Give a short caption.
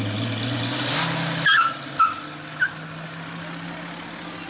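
Pagani Huayra's twin-turbo V12 revved in about six short rises and falls, the last a longer pull as the car accelerates away.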